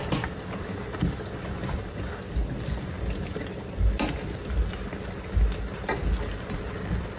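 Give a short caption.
Napa cabbage and chorizo sizzling in a stainless steel pan.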